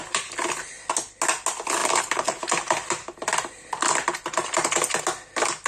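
A metal spoon stirring a thick sour-cream dip in a plastic bowl, making quick, irregular clicks and short scrapes against the bowl.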